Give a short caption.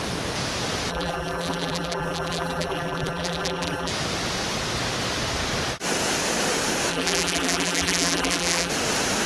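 River water rushing over low weirs and through rapids, a steady, even rush.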